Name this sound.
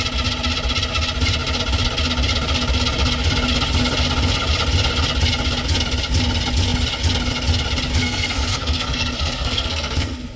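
truck engine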